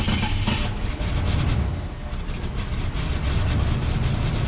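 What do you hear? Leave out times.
A 1987 Chevrolet El Camino's engine heard from its tailpipe, just started and idling.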